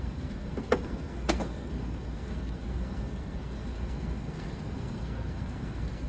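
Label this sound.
electrical panel work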